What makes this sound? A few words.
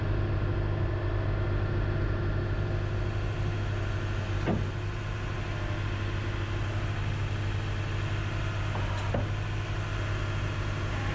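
truck engine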